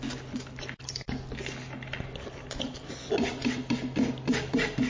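Close-miked eating sounds: rapid, irregular chewing and smacking, with clicks of food and fingers against a plate.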